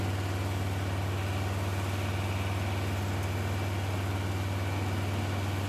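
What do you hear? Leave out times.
Diesel engine of a Cat single-drum vibratory roller running at a steady speed as the roller drives down off a lowbed trailer.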